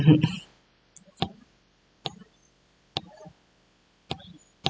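A stylus tapping on a tablet's glass screen: about five sharp, separate taps roughly a second apart.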